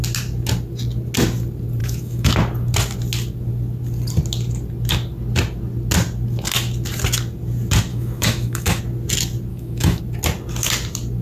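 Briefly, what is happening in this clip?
Foil booster-pack wrappers being handled and set down on a playmat: irregular crinkles and light taps, with a steady low hum underneath.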